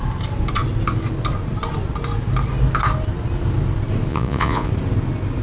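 Pork pieces and potato strips sizzling in a frying pan as onion rings are tipped in and stirred with a spoon, with a run of light clicks and scrapes against the pan, the loudest about halfway through.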